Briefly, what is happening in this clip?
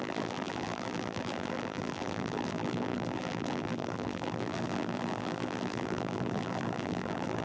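Ride-on park train rolling along its narrow track, the open riding cars' wheels clattering steadily over the rails.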